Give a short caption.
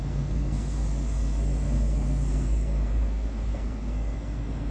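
Renfe passenger train.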